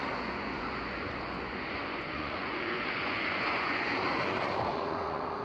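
Wind buffeting the microphone over a steady outdoor roar that swells about three and a half seconds in; a faint steady tone joins near the end.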